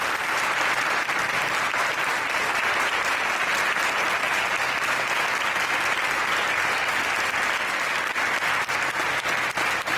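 Audience applauding steadily, the clapping thinning into more separate claps near the end.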